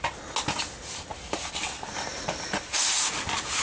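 Cardboard slipcover being slid off a plastic DVD case: scattered light clicks and taps of the case being handled, and a short rubbing swish about three seconds in.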